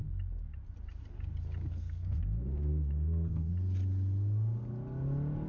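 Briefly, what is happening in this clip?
Mazda6's four-cylinder engine and exhaust heard from inside the cabin while driving.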